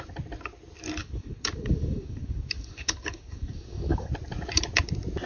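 Scattered light clicks and clinks at irregular intervals, small metal parts and tools handled during the reassembly of a submersible pump, over a low uneven rumble.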